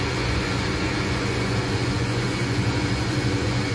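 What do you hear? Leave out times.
A small motor's steady hum, with several steady low tones and a faint higher whine.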